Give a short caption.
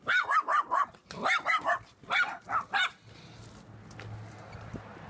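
Several small dogs barking at a person on foot, in rapid volleys of sharp barks with short pauses between them.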